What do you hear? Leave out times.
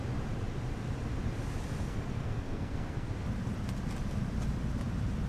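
Mountain valley stream rushing steadily, a continuous water noise.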